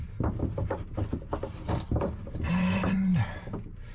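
Hands tying a bundle of electrical wires together: irregular rubbing, rustling and light knocks.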